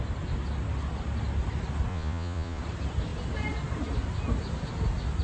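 Outdoor ambience: a steady low rumble, as of wind on the microphone, with faint bird chirps in the second half.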